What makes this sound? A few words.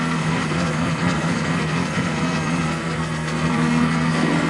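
race car engine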